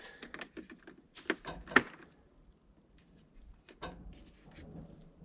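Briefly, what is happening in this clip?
Irregular sharp knocks, about seven in all.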